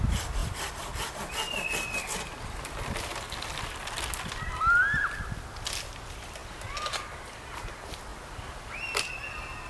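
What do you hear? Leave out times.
Hand pruning shears snipping branches of an apricot tree: sharp clicks scattered through, some in quick clusters. Birds call briefly now and then in the background.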